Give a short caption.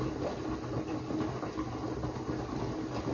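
Tamarind broth (pulusu) simmering steadily in a metal pot, with a faint steady hum under it. A few light clicks and taps of a spoon against the pot come as moong dal fritters are dropped into the broth.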